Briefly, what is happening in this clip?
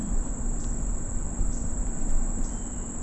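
Steady high-pitched chorus of insects in late-summer woods.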